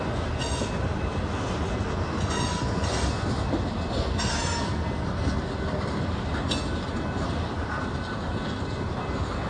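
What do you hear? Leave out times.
Freight train cars rolling past at track side: a steady rumble and clatter of wheels on rail, with a few brief high-pitched wheel squeals scattered through.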